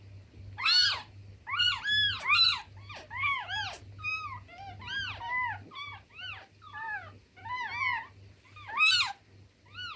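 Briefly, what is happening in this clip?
A litter of two-day-old kittens mewing.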